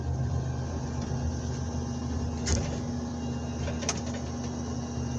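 Komatsu 901XC harvester's diesel engine and hydraulics running steadily, heard from inside the cab. A sharp clunk about two and a half seconds in and a lighter click a little over a second later as the harvester head is brought onto a birch trunk and clamps it.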